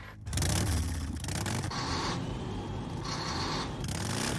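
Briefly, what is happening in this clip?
Vehicle engines revving in a film chase soundtrack.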